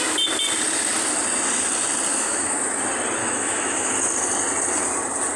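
Steady roadside traffic and street noise with a constant high hiss, and two short high beeps just after the sound begins.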